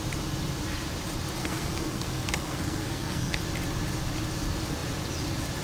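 A few faint, scattered clicks from a spinning fishing reel being handled, the sharpest about two seconds in, over a steady low background rumble.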